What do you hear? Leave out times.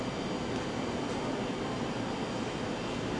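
Ventilation fan running with a steady, even rushing noise.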